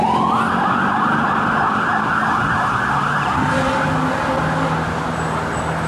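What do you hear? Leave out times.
Fire engine sirens.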